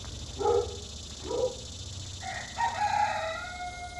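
A rooster crows once, a long drawn-out crow that falls slightly at its end, after two short calls about a second apart.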